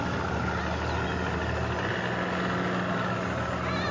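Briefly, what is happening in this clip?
Outboard motor running steadily at low speed, a constant low hum under wind and water noise.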